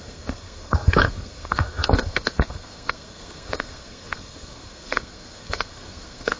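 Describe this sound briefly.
Footsteps on narrow wooden planks and twigs, with irregular knocks, crackles and crunches coming in clusters.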